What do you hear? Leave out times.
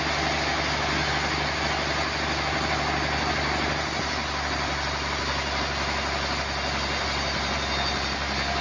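Large band sawmill running steadily while it saws lengthwise through a big trembesi (rain tree) log. It makes a continuous machine hum, and a high hiss comes and goes a few times.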